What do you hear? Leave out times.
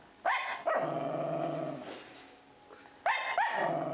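A cairn terrier barking and growling at the loft-hatch pole in about four bouts: each starts with a few sharp barks and runs on into a long growl. Excited barking from a dog worked up by the pole.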